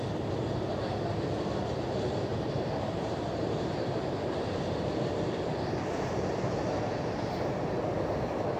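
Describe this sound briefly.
JR East E233-3000 and E231-1000 electric multiple unit pulling out of the platform, a steady rumble of wheels and traction motors.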